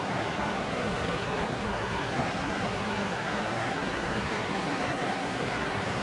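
Steady rush of water from fountain jets and slides splashing into the pools of an indoor water park, with faint distant voices of a crowd under it.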